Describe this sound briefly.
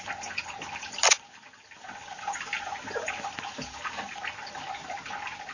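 Boris Brown hen in a straw nest box just after laying her first egg.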